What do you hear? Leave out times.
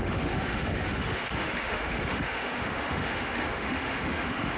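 Wind buffeting the microphone of a camera on a moving bicycle.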